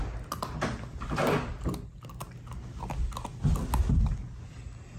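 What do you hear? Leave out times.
A puppy chewing and crunching a crumbly treat.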